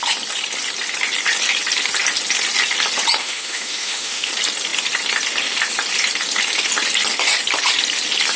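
Chicken breast chops frying in hot oil in a pan: a steady sizzle with fine crackles, and a single sharp tap about three seconds in.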